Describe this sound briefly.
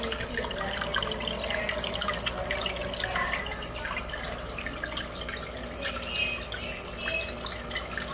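Water dripping and trickling in a turtle aquarium: irregular small drips and plops throughout, over a low steady hum.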